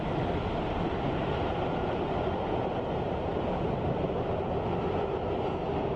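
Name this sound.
train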